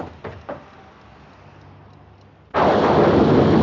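A few faint knocks, then about three-quarters of the way through a sudden loud clap of storm thunder that carries on as a steady rolling rumble with rain.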